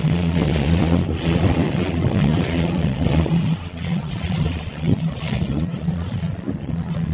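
Outboard motor of a rescue boat running steadily, a low even hum, with wind buffeting the microphone and water rushing past the hull.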